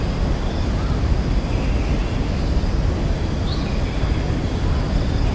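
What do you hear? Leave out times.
Chorus of insects, a steady high-pitched drone, over a low background rumble.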